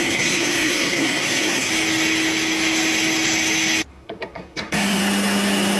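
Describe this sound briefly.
Sandblasting gun hissing steadily against a brass lock escutcheon in a blast cabinet.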